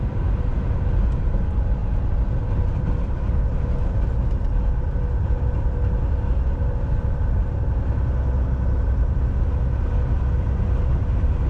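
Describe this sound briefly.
Volvo semi-truck driving at highway speed: a steady low engine drone and road rumble, with a few faint steady whining tones held throughout.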